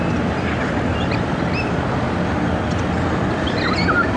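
Small birds chirping in short scattered calls over a steady low rumble.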